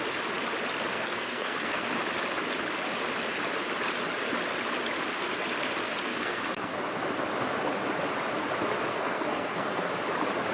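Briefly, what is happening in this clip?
Steady rush of a forest stream running over rocks.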